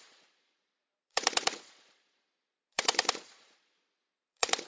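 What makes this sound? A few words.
machine gun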